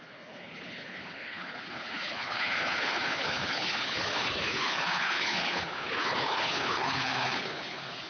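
Camouflaged BMW SUV prototype driving past at speed, its engine and tyre noise swelling as it approaches, loudest through the middle, then fading as it moves away.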